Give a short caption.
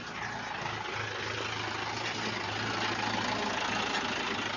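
Diesel engine of a farm tractor hauling a loaded trailer, running close by with a steady low hum.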